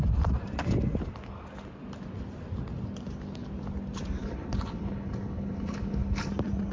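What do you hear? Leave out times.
Footsteps on a paved walkway, heard as scattered sharp clicks.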